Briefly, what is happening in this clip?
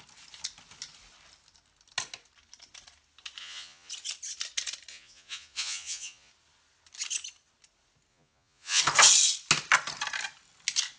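Two Beyblade spinning tops clashing in a plastic stadium: a run of sharp clicks and knocks as they hit each other and the stadium walls, with two bursts of rapid clattering.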